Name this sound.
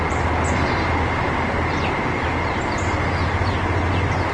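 birds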